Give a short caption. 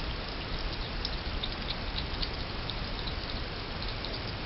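European hedgehog eating dry kitten kibble from a dish: faint, irregular crunching clicks over the steady hiss of a trail camera's microphone.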